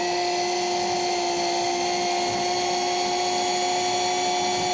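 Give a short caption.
CFMoto UForce 600 side-by-side's engine and drivetrain running at a steady cruise with a high whine.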